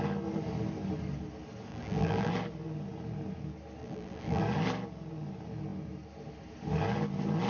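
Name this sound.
truck engine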